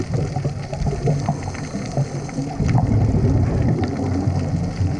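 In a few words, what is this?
scuba bubbles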